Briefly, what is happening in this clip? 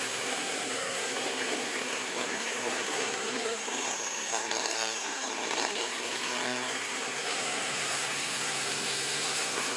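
Black & Decker corded electric string-trimmer mower running under load.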